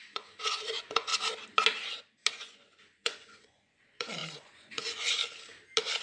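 A metal spoon scraping and knocking against the inside of a plastic blender jug, scraping out a thick blended mixture: a run of rasping strokes with sharp clicks, a short pause about halfway, then more strokes.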